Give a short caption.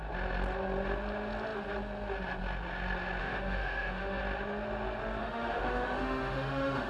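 Citroën C2 R2 Max rally car's 1.6-litre four-cylinder engine, heard from inside the cabin, driven hard along a stage: the engine note climbs and drops again and again as it accelerates and shifts.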